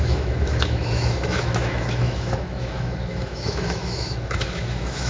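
Silicone spatula stirring thick, sticky dough in a metal pot: faint squishing and scraping with a few soft clicks against the pot, over a low steady hum.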